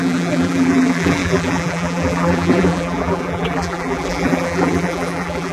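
A moving vehicle heard from its open back: an engine hums steadily, then about half a second in, rushing wind and road noise take over, with a few short knocks.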